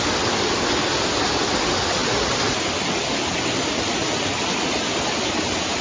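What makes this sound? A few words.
stream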